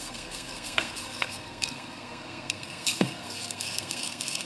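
Wire whisk beating thick pukis batter in a glass bowl, its wires clicking against the glass. A few separate taps come first, then a quicker, steady run of taps near the end.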